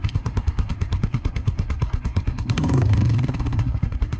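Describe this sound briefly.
Royal Enfield Classic 350's single-cylinder engine idling through a Hitchcocks free-flow stainless exhaust with its baffle fitted, a steady even beat of firing pulses, run to heat and cure fresh black paint on the pipe.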